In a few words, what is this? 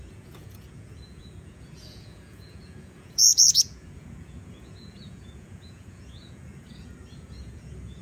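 flycatcher-shrike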